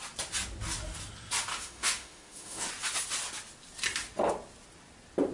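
Handling noises of hand tools and a steel saw plate on a wooden workbench: a string of short scrapes and clicks, then two sharp knocks a second apart near the end as things are set down.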